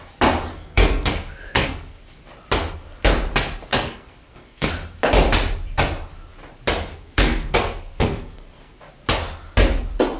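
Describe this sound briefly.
A ball hit against a wall over and over in a volleyball passing drill.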